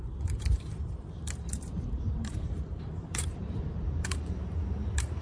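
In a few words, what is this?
pine cone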